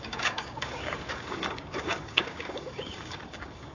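A goat biting and crunching a dry cracker held out to it by hand: a run of irregular crisp crunches and cracks. A small bird chirps in the background.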